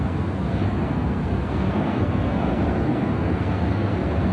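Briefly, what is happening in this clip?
Steady construction-site noise: the diesel engines of tracked hydraulic excavators running, mixed with a wind-like hiss on the microphone.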